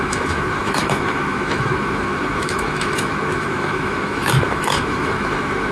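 Cat chewing dry kibble: a few faint, sharp crunches, in pairs about a second and a half and four and a half seconds in, over quiet room hum.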